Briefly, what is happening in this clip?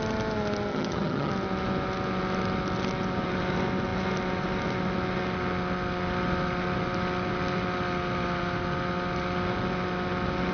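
Electric motor and propeller of a foam flying wing, heard from the onboard camera, running as a steady whine with wind rush.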